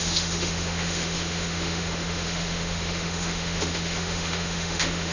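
Batter-coated potato vadas deep-frying in hot mustard oil in a kadhai: a steady sizzle and bubbling of the oil, with a few faint ticks and a steady low hum underneath.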